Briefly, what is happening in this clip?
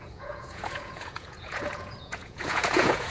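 Two German hunting terriers playing at a pond's edge, splashing through the shallow water.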